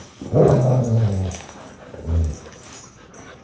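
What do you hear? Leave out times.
Puppies growling in play during a tug-of-war over a toy.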